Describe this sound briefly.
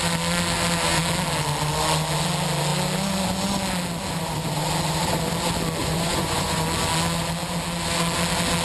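Motor and propeller of a homemade radio-controlled 'flying box' aircraft, heard from a camera riding on it: a steady buzzing drone.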